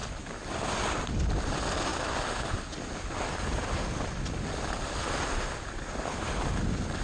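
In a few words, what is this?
skis on snow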